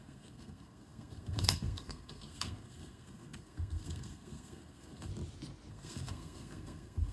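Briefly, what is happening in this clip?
Small cardboard accessory box and its insert being pried open and handled by toes: light scraping and rustling with scattered clicks.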